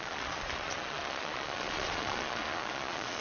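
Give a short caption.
Sea surf washing on a rocky shoreline, a steady hiss of water.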